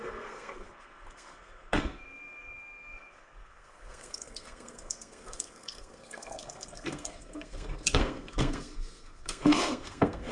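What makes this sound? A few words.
water faucet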